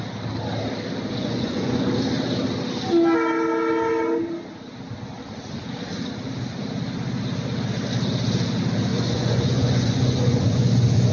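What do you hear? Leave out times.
Class 664 diesel-electric locomotive (EMD-built) approaching, its engine drone growing steadily louder.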